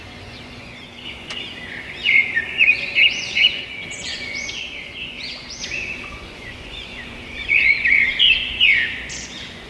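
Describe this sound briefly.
Small birds chirping, high quick calls coming in repeated bursts with quieter chirping between them.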